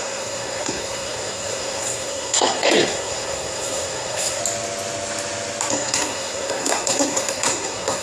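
A spoon stirring and clinking against the inside of a stainless-steel mixer-grinder jar of blended green-mango juice: one knock about two and a half seconds in, then a run of quick metallic clinks from about five and a half seconds in that grows busier near the end. A faint steady hum runs underneath.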